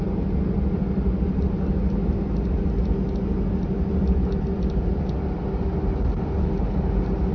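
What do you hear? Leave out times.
A Volvo B7R bus's six-cylinder diesel engine runs at a steady speed, heard from inside the passenger cabin along with road and tyre noise. It makes an even, unchanging drone.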